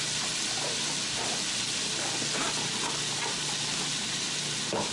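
Ground beef sizzling steadily as it browns in a hot skillet, with one short knock about five seconds in.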